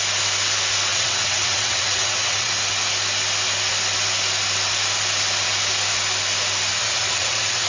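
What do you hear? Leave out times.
Tool-post grinder spindle running at about 11,000 rpm, its pink grinding wheel grinding the jaws of the turning lathe chuck: a steady high hiss over a constant low hum.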